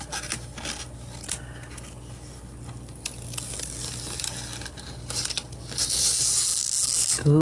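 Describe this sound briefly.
Clear plastic transfer sheets being peeled off hot-foiled cardstock.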